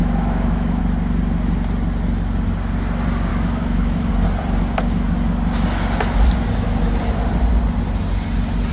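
Steady low hum in the background, with a couple of sharp clicks a little past the middle as a plastic trim tool pries at the clipped-in triangular trim piece at the top of a car door panel.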